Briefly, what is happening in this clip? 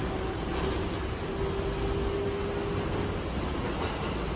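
The rumble of an R142A subway car running along the track, heard from inside the car.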